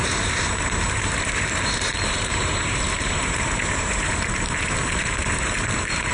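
Steady outdoor hiss, with faint footfalls of runners on a dirt forest track starting to come through near the end as they approach.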